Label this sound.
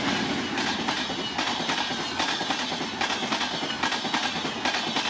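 train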